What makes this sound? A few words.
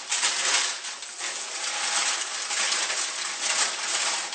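rustling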